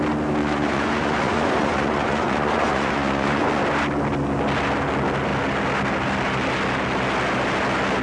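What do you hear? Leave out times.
Airboat's engine and large air propeller running at speed: a loud, steady drone with a layered engine hum.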